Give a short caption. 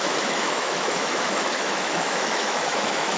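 Creek water running steadily, an even rushing hiss, with a few faint low thumps.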